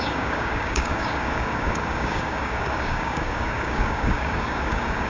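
A handful of separate computer keyboard keystrokes, spaced a second or more apart, deleting a mistyped word. Under them runs a steady low background rumble.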